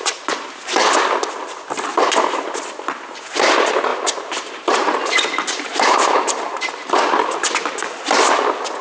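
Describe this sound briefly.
Tennis ball struck back and forth in a baseline rally.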